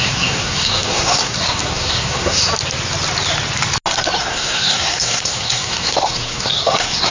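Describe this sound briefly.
Short bird calls over a low steady hum.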